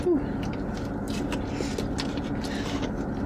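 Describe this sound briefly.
Close-miked chewing and biting of a burger, with scattered small mouth clicks and soft rustles, over a steady low hum inside a car.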